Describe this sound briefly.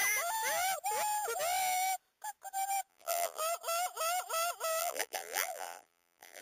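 A girl's loud, wordless vocal noises right at the microphone.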